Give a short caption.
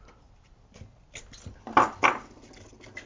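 Small handling sounds of a pull-chain lamp socket being taken apart by hand: light metal clicks, rubbing and scraping of the parts.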